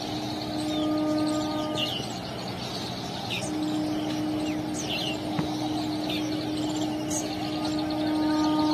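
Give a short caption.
Distant train horn sounding three steady blasts, the last the longest and loudest, as a train approaches. Birds chirp throughout.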